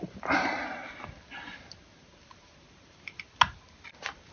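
Handling noise as a small battery is brought over and set down on a workbench: a soft rustle, then three light clicks, the sharpest about three and a half seconds in.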